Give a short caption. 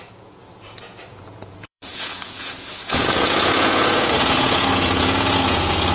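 Stuart ST single-cylinder model steam engine running on steam from a small gas-fired boiler.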